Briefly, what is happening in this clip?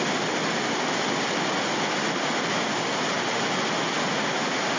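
Simulated flash flood: water rushing down an artificial canyon channel, a steady loud rush that slowly fades.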